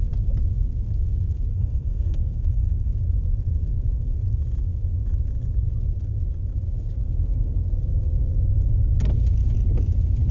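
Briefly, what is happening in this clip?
Car heard from inside the cabin while driving on a wet unpaved road: a steady low rumble of tyres and engine.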